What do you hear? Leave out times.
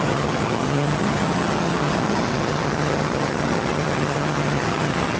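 Ocean surf breaking and washing up a sandy beach: a steady, continuous rush of waves.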